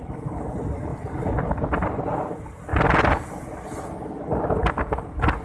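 Wind buffeting the microphone of a moving vehicle, with a low steady engine hum underneath. Two loud gusts hit the microphone, one about two and a half seconds in and a longer one near the end.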